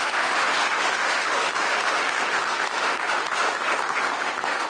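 Audience applauding after a lecture: steady, dense clapping from a hall full of people, easing off slightly toward the end.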